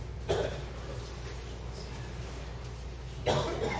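Two coughs, about three seconds apart, over a steady low room hum.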